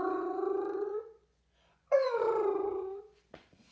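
A man's exaggerated mock wailing, like theatrical crying: two long drawn-out wails, each starting high and falling in pitch, with a short pause between them.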